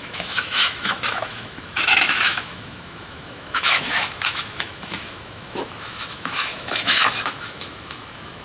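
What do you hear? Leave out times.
Pages of a thick hardcover photobook being turned by hand.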